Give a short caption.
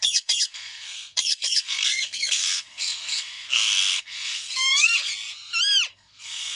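Lutino Indian ringneck parakeet chirping and squawking loudly in rapid runs of short rising-and-falling calls, broken by brief pauses.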